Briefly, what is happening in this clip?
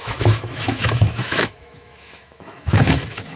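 Cardboard boxes and parts packaging being handled and shifted: irregular rustling and scraping with a few dull knocks.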